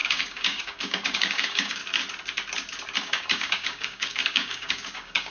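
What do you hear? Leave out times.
Typing on an AUKEY KM-G6 mechanical keyboard with Outemu Blue switches: a fast, steady run of loud, clicky keystrokes, with a couple of brief pauses.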